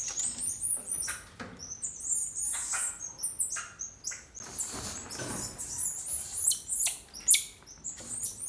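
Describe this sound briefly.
Emperor tamarins calling: a continual stream of short, very high-pitched chirps and squeaks, one after another.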